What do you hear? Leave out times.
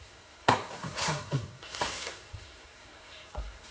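Kitchen handling noise while potatoes are peeled by hand with a knife.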